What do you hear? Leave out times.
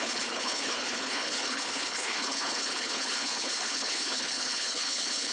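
Metal lathe drilling through an aluminium casting with a large twist drill held in the tailstock: a steady cutting and grinding noise over the hum of the running spindle.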